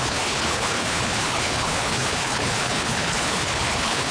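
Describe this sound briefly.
Steady rain falling on a backyard's bare ground and concrete: an even hiss of many drops.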